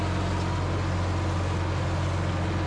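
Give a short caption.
Massey Ferguson 235 tractor engine running steadily while it powers a rear flail mulcher cutting grass, heard close up from the driver's seat.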